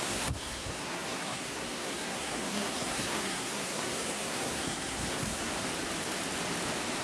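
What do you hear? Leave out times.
Tropical-storm wind and rain: a loud, steady rushing hiss that hardly changes, stepping slightly in level a few times.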